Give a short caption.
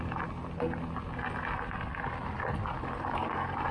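Mountain bike rolling over a rough trail, with the tyres crunching and the bike rattling and clicking over bumps.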